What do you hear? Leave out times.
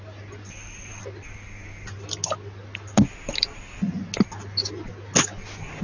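Scattered sharp clicks from a computer mouse and keyboard, picked up by an open computer microphone over a faint steady electrical hum.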